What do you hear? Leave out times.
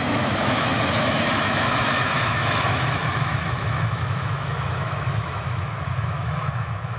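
Airbus A330 airliner's twin jet engines at takeoff power on the runway: a continuous jet engine noise that swells as the aircraft rolls past.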